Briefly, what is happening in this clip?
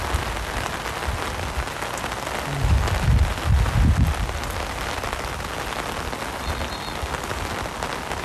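Steady rain falling, an even hiss throughout.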